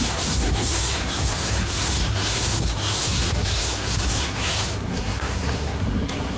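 Blackboard duster rubbed back and forth over a chalkboard, wiping off chalk in repeated strokes, about two a second, growing a little fainter after about five seconds.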